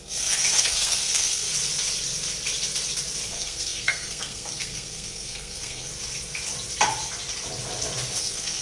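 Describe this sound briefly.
Sliced onions frying in hot vegetable oil in a kadai.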